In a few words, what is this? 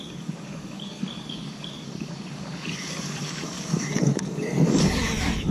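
bird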